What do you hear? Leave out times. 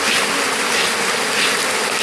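A mass of honeybees buzzing steadily over their opened comb, with scattered clicks and crackles of the comb being handled.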